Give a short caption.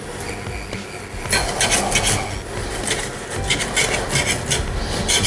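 Kitchen knife scraping along the skin of a whole sea bream on a work surface.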